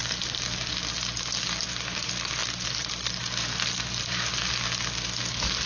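Chicken patties frying in hot olive oil in a nonstick skillet: a steady sizzle with dense crackling spatter, while a spatula is worked under and around them in the pan. A soft low bump near the end.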